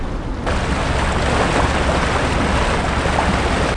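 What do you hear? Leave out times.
Wind on the microphone and water rushing along the hull of a sailboat under power, over the low steady hum of its engine.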